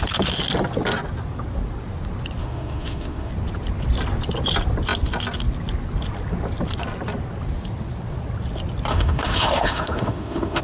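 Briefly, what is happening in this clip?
Fishing tackle being handled aboard a kayak.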